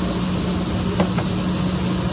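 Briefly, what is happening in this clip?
Steady machine hum with a constant low tone, unbroken throughout, with a couple of faint clicks.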